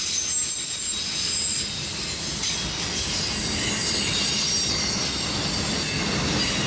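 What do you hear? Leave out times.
Loaded autorack freight cars of a CSX train rolling steadily past, wheels running on the rail, with thin high-pitched wheel squeal coming and going over the top.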